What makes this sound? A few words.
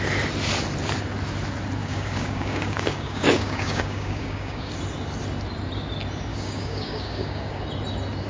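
outdoor ambience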